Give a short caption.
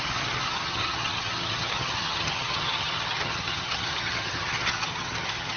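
Athearn Genesis HO-scale ES40DC model locomotive running along sectional track: a steady crackly rolling noise from its motor and wheels, with scattered clicks.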